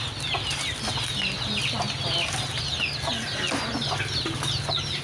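Chickens with chicks: a constant run of short, high, falling peeps, with an occasional lower cluck.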